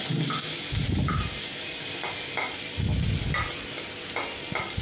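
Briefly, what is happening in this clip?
Sliced onions sizzling in hot oil in a metal kadai.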